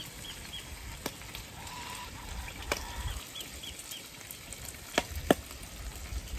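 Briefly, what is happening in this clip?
Bacon sizzling in a frying pan, with metal tongs clicking against the pan now and then.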